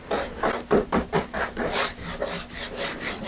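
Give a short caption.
Wide paintbrush laying blue paint onto a primed wooden cabinet panel: a run of quick, soft bristle swishes and rubs, with a few sharper taps.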